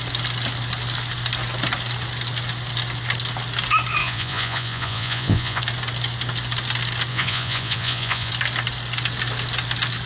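Battered fish fillets frying in hot grease, a steady crackling sizzle full of fine pops, over a steady low hum. A single knock comes about five seconds in.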